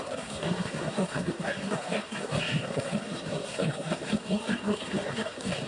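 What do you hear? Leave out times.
Pumped irrigation water gushing and churning up from a tube-well outlet pipe into an earthen field channel: a steady rush with a low, fluttering rumble.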